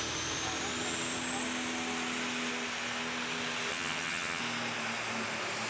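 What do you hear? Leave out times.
Turbocharged diesel engine of a 10,000 lb pro stock pulling tractor running flat out under load as it drags the weight sled, loud and steady.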